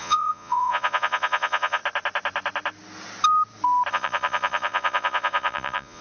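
Accessible pedestrian signal push button sounding off. Each time there is a sharp click, a short high beep, a slightly lower beep, and then about two seconds of rapid ticking tones at about ten a second. The pattern plays twice, and starts a third time near the end.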